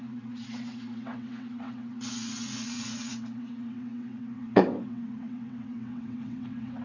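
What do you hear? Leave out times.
Cooking oil spray hissing onto breaded fish in an air fryer basket: a short faint spritz.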